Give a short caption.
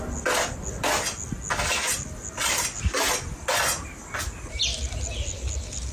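A metal spoon clinking and scraping against a plate and a stainless steel mixing bowl while spices are tipped in, in scattered, irregular clinks.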